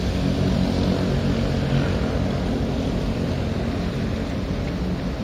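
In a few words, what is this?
engine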